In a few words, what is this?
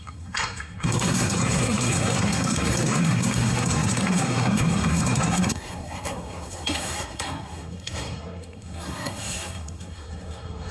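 drain cleaning machine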